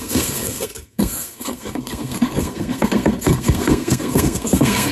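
Cardboard box handled right against the microphone: irregular scraping, rustling and knocking. It stops briefly about a second in, then grows busier and louder in the second half.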